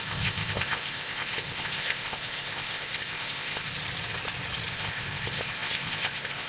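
Raw chicken pieces frying in oil in a nonstick pan: a faint, steady sizzle with scattered small crackles.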